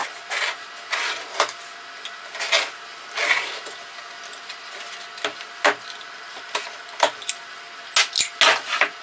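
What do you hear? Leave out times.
Utility knife drawn through thick leather along a wooden straight-edge jig.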